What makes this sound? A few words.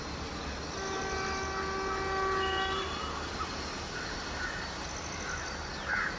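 train horn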